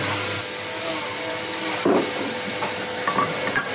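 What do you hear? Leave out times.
Woodworking shop sounds.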